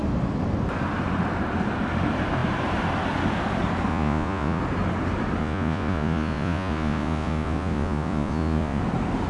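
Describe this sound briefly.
Steady low rumble of engines and traffic by the water.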